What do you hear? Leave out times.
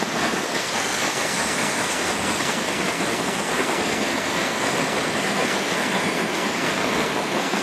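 Freight train's cars rolling past at close range: a steady, loud run of steel wheels on the rails that holds even throughout.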